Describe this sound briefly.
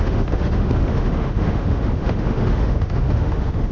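Steady wind rush buffeting the microphone of a motorcycle riding at speed, with the KTM 390 Adventure X's single-cylinder engine running beneath it.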